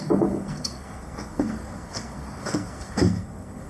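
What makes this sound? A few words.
lathe toolpost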